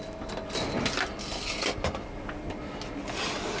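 A few sharp clicks and knocks, the loudest about two seconds in, from things being handled in a boat's under-floor compartment.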